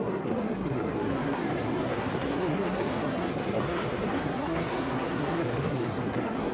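Steady rush of wind buffeting the microphone mixed with road and engine noise from a vehicle driving along the road.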